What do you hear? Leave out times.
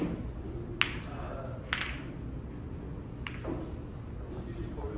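Snooker balls clicking: a cue strikes the cue ball.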